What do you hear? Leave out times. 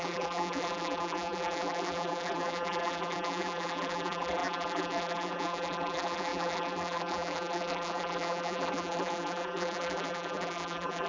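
Homemade naturally aspirated propane forge burner running with a steady rushing roar.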